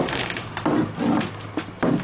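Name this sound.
footsteps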